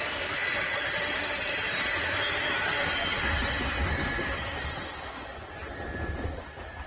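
Freight train tank cars rolling past on steel rails, wheels rumbling with a thin high squeal. The last car passes about halfway through, and the sound then fades as the train moves away.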